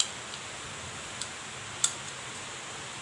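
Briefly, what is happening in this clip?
Handling noises from a black plastic chest-strap phone clamp mount and its packaging.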